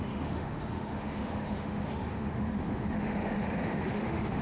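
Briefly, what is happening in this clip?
Steady low background noise.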